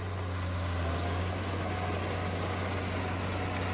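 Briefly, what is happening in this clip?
Diesel engine of heavy earthmoving machinery running, a steady low drone with small shifts in pitch.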